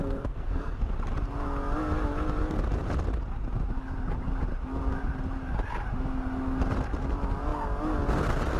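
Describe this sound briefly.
BMW E36 M3 straight-six engine heard from inside the cabin on an autocross run.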